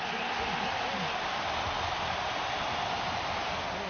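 Large stadium crowd cheering, a steady wash of noise after a fumble recovery.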